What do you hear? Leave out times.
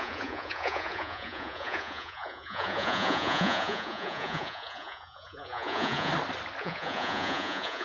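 Sumatran elephants splashing and wading in shallow river water, in uneven swells of sloshing.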